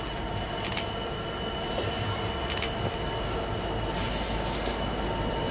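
Freightliner Class 66 diesel locomotive approaching, its engine rumble growing gradually louder, with a few short, sharp ticks along the way.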